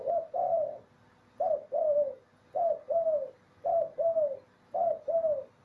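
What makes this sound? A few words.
dove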